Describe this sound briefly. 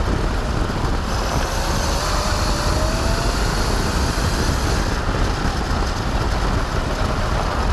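Electric racing kart at speed: the electric motor's whine rises and falls several times with its speed through the corners, over heavy wind rumble on the onboard microphone.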